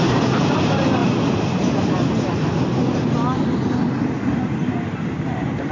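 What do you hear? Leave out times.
A train running along the tracks, its wheels clattering rhythmically over the rail joints.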